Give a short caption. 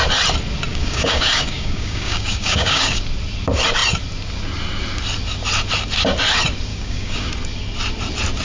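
A cleaver slicing raw lean pork into thin slices on a thick round wooden chopping block: irregular knocks of the blade on the wood, with a rasping rub as the blade draws through the meat between strokes.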